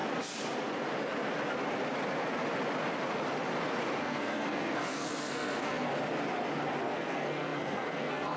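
Barcelona metro train at the platform, a steady loud noise of the train, with a brief high hiss about four and a half seconds in.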